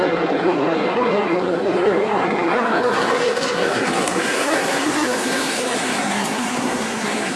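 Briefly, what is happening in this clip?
A pack of super late model stock cars racing on an oval track, their V8 engines rising and falling in pitch as they pass and lift through the turns.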